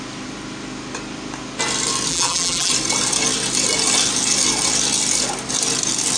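Steel ladle stirring sugar into milk in a steel pot: liquid swishing with light clinks and scrapes of the ladle against the pot, louder from about one and a half seconds in, over a low steady hum.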